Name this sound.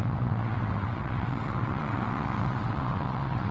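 ambient noise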